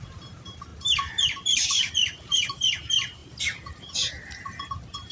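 Bird calls: a quick run of about eight short, high notes, each falling in pitch, starting about half a second in, followed by scattered fainter calls.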